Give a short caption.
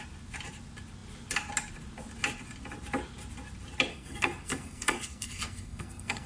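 Irregular small clicks and light rattles of fingers working a bolt and fittings at a motorcycle's horn mount.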